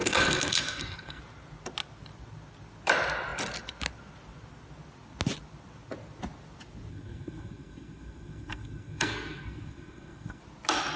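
Scattered sharp clicks and knocks of plastic being handled and switches being pressed on an electric scooter's handlebar controls, in about five separate clusters with short rattly tails. No motor is heard.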